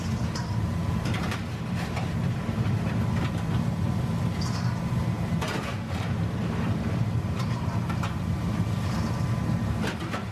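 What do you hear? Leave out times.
Steady low hum of commercial kitchen equipment, with scattered clinks and scrapes of metal tongs and fry baskets against stainless steel as fries are moved.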